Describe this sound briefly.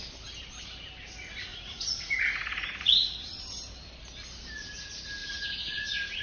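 Birds singing.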